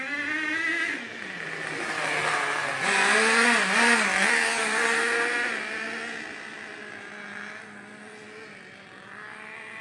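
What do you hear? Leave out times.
Nitro RC car's small two-stroke glow engine running and revving, its pitch rising and falling as it speeds up and slows.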